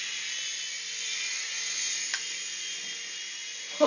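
Small coaxial-rotor RC toy helicopter in flight: its electric motors and twin rotors whir steadily with a high hiss, and a single light tick a little past the middle.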